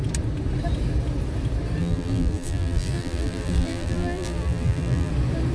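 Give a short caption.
Steady low rumble of a car's engine and tyres heard from inside the cabin while driving in town traffic, with indistinct voices talking underneath.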